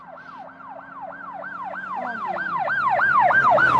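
A siren in a fast yelp, its pitch sweeping up and down about four times a second and growing louder toward the end.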